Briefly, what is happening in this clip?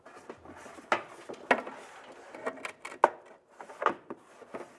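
Plastic inner fender liner of a Volkswagen Jetta being pushed and worked into place in the front wheel well by hand: irregular scraping, rustling and sharp clicks of the flexible plastic.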